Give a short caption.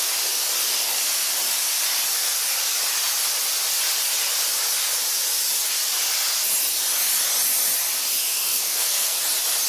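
High-pressure steam jetting from a steam cleaner's wand nozzle.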